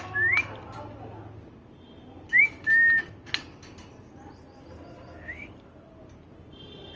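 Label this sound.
whistle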